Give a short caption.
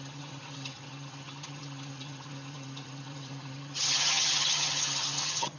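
Hot oil in a kadai sizzling loudly as carrot vada batter deep-fries, in two surges.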